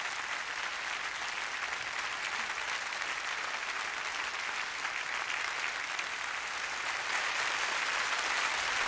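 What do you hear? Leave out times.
Audience applause.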